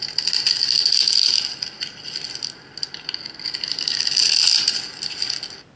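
A knife cutting into a bar of pink soap scored into a grid of small cubes, giving a crisp, crackly crunching as the cubes break away. There are two main runs of crunching, starting about half a second and three and a half seconds in, with lighter crackles between, and it stops about a second before the end.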